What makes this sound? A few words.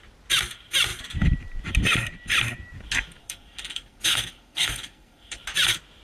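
airsoft gun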